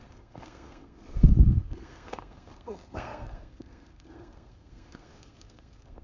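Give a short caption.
Footsteps through long dry grass along a bank.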